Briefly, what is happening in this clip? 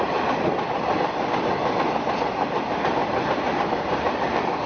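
Freight train wagons rolling past close by: a continuous loud rumble and rattle of steel wheels on the rails.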